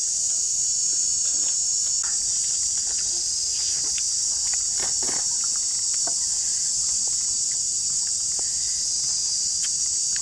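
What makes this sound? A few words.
insects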